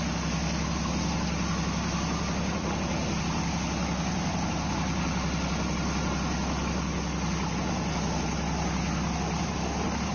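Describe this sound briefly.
Pilot boat's engine running steadily with a low, even hum, under a wash of water and wind noise.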